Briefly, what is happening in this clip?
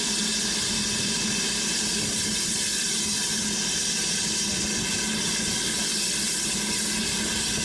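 BR Standard Class 9F 2-10-0 steam locomotive standing with steam up, hissing steadily as steam escapes, with no exhaust beats.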